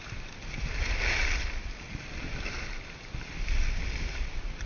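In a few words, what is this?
skis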